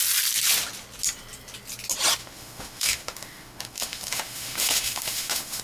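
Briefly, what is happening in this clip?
Clear plastic shrink-wrap crinkling and tearing as it is peeled off a sealed trading-card hobby box.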